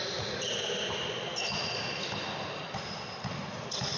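Sneakers squeaking on an indoor court floor, several high squeaks lasting up to about a second each, over the low thuds of a basketball bouncing and running feet.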